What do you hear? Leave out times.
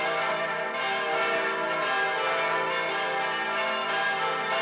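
Four church bells cast by Rincker in 1953, tuned e' g' a' c", swinging on straight yokes and ringing together in full peal, heard close up inside the bell chamber. Clapper strikes follow one another without a break over a dense, continuous ringing hum.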